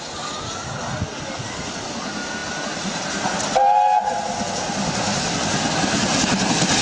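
Steam locomotive approaching at speed and drawing alongside, its rushing running noise slowly growing louder. About four seconds in, its whistle gives one short blast of a few steady tones.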